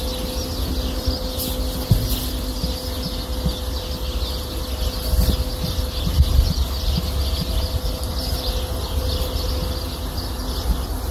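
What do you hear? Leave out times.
Outdoor ambience: a steady high chirping of birds and insects over a low rumble, with a few soft thumps.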